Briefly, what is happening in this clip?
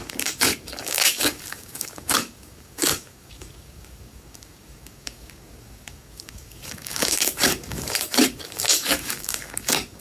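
Glossy slime squeezed, pressed and stretched by hand, giving off sticky clicks, crackles and pops in quick clusters.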